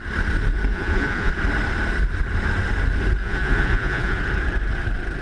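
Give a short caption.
Go-kart engine running at speed, heard from on board, its note wavering up and down as the kart goes through the corners.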